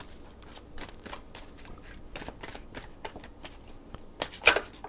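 A deck of tarot cards being shuffled by hand: an irregular run of quick card clicks and flicks as the cards slide and tap against each other.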